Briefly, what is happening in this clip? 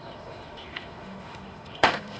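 Scattered small clicks and knocks of plastic and metal as an ignition coil pack is handled and pushed back into the cylinder head.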